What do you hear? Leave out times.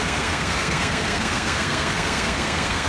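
Typhoon wind and heavy rain: a steady rushing hiss, with wind rumbling on the microphone.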